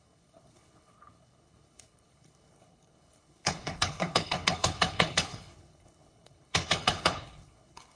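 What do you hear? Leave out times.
A spoon knocking and scraping against a bowl in quick rhythmic strokes while peanut butter is mixed into a sauce. There is one short burst.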